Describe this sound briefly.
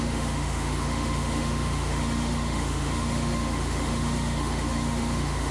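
The 40-horsepower gasoline twin-cylinder engine of a truck-mounted high-pressure sewer jetter, running steadily at a constant speed through its reworked exhaust line.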